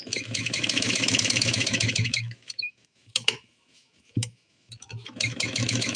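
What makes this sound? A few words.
sewing machine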